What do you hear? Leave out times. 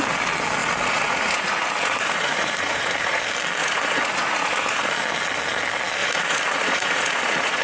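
Molten lava sizzling steadily against an ostrich egg, with a few sharp crackles.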